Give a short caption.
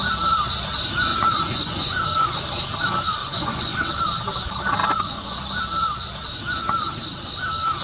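Blue-throated barbet calling.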